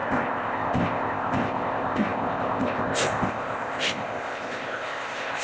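Canadian Pacific diesel freight locomotives passing close by, engines giving a steady rumble over the noise of wheels on the rails, with a series of short sharp clicks every second or so.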